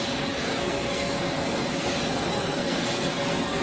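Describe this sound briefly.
Matsuura Cublex-42 five-axis CNC machining center running: a steady mechanical hum and hiss with a constant tone.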